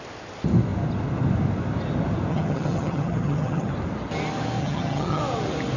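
Low rumble of street traffic that starts suddenly under a second in, after a moment of room tone. A steady hum and a few faint rising-and-falling tones join it near the end.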